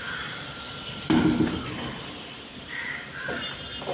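A crow cawing outside: one loud, harsh caw about a second in, then fainter calls near the end.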